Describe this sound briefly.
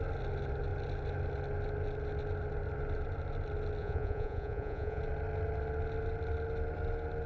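BMW K1600 GTL's inline-six engine running at a steady cruise, its hum drifting slightly in pitch, over a constant low rumble of wind and road noise.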